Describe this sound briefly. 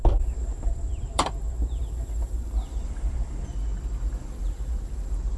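Steady machinery hum in a boat's engine room.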